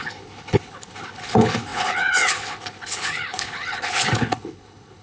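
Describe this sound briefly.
Very young kitten mewing: four short, high cries that rise and fall in pitch, with a single thump.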